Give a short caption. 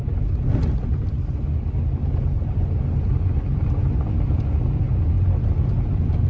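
Car driving on a gravel road, heard from inside the cabin: a steady low rumble of tyres on gravel and engine, with a few faint clicks.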